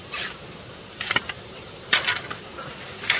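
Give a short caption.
Irregular sharp knocks and taps of hand tools working wood, unevenly spaced, some in quick pairs, over a faint steady high drone of insects.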